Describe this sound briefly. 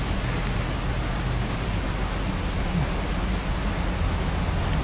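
Textile motorcycle jacket rustling as it is handled and put on.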